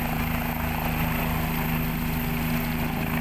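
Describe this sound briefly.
Bell 429 helicopter hovering low and setting down: the steady beat of its four-blade main rotor over the high whine of its twin turboshaft engines.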